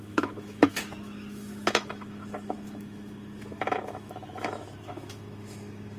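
Sharp clinks and knocks of a rusty cleaver blade and the broken pieces of its old handle being handled and pulled off the tang over a board, the loudest about half a second in, over a steady low hum.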